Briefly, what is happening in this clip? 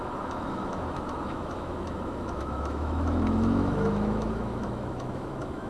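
Steady hum inside a stopped car with its engine idling, under a faint, regular ticking.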